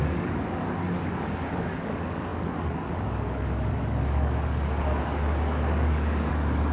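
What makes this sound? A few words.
car engine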